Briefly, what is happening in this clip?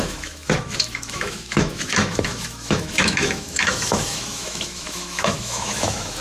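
A wooden cooking stick stirring and pressing stiff ugali (maize-flour porridge) in an aluminium saucepan.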